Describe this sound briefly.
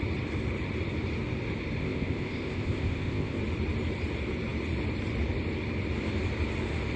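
Hitachi diesel-electric locomotive's engine running steadily as the train moves slowly along the platform.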